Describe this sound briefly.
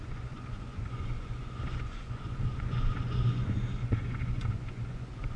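Mountain bike riding down a dirt trail: wind buffeting the microphone and tyres rumbling over the ground, with a steady high buzz and occasional knocks and rattles as the bike hits bumps.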